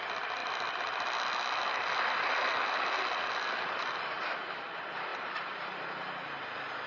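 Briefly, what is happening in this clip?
Traffic noise heard from inside a car: a heavy lorry towing a trailer crosses close in front.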